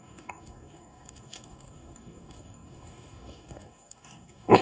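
A dog sniffing and nosing at a hermit crab on concrete, with a few light clicks over a low, even outdoor background and a faint, high, steady tone. One short, louder sound comes near the end.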